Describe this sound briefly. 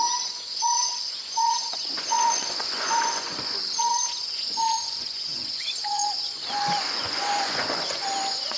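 African wild dogs (painted wolves) giving their contact hoo calls to the rest of the pack.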